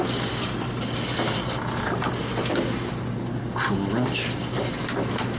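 Letterpress platen press cycling through an impression: a steady motor hum under scattered, irregular clanks and clicks of the mechanism. A man laughs about half a second in.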